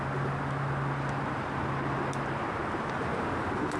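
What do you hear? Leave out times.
Approaching freight train led by a BNSF EMD SD70MAC diesel-electric locomotive: a steady low engine drone over a rumble that slowly grows louder.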